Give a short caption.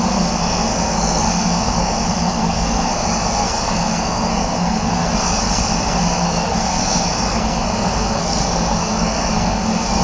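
Compressed-air spray gun hissing steadily over the constant drone of a paint booth's extraction fans.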